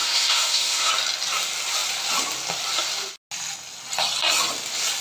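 Sliced onions, green chillies and fresh herbs sizzling in hot oil in a clay pot, stirred with a spatula that scrapes and taps against the pot. There are a few sharp taps shortly after the sound cuts out for a moment a little past halfway.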